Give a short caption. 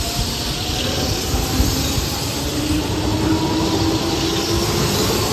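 Hanshin 8000-series electric train pulling out of the station: the traction motors' whine rises in pitch as it gathers speed, over the running noise of the cars passing.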